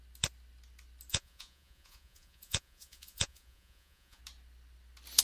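Computer mouse clicking: five sharp single clicks at uneven intervals over a low steady hum.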